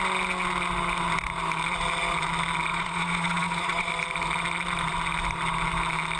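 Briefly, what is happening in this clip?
A 2008 Yamaha R6's inline-four engine under way on a track.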